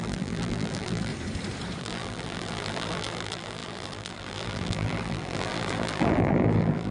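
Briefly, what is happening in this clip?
Heavy rain pouring in a strong wind.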